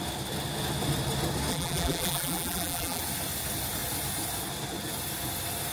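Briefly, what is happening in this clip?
Sawmill band saw ripping a crooked mango log lengthwise: a steady machine noise with a strong high hiss from the blade in the wood, the hiss dropping back and returning a few times.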